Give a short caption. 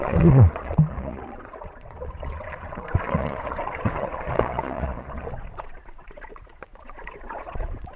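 Sea water sloshing and bubbling around a submerged microphone as a swimmer moves underwater, heard muffled, in irregular surges with a few low gurgles.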